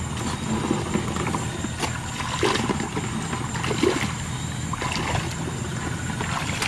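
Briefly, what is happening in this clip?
Shallow stream water sloshing and splashing around a person's legs as she wades, with scattered small splashes, over a steady low hum.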